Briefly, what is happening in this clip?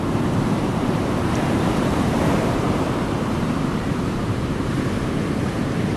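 Steady rushing noise like ocean surf, swelling and ebbing slowly.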